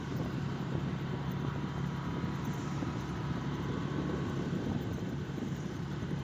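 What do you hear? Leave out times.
Motorcycle engine running steadily as the bike rides along, heard from the rider's seat.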